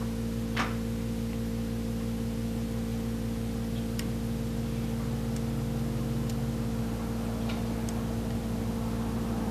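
Steady electrical hum with a few faint, short ticks scattered through it, as a resistor's leads are worked into a solderless breadboard.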